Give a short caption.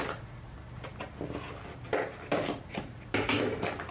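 A small cardboard box being handled and opened by hand: scattered rustles, scrapes and taps of cardboard and packaging.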